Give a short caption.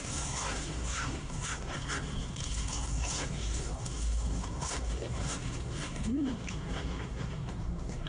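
Close-miked crunching and chewing of crispy deep-fried battered vegetables (tempura), in irregular clusters of short crackles.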